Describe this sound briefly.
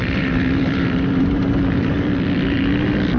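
Honda CRF450R dirt bike's single-cylinder four-stroke engine under way, its pitch climbing and dropping again and again with throttle and gear changes.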